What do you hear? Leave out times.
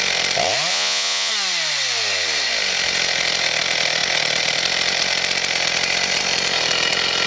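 Husqvarna two-stroke chainsaw cross-cutting a thin slice off a log at high revs, the engine note dropping and climbing back several times as the chain works through the wood.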